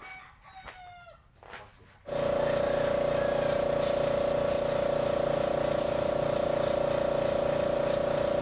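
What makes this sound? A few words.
air compressor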